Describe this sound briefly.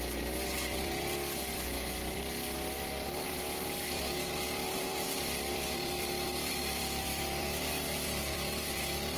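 Backpack brush cutter with a 328 two-stroke engine running at high speed, its short blade cutting through tall, thick grass and weeds. The engine note is steady and wavers slightly in pitch as the blade bites into the growth.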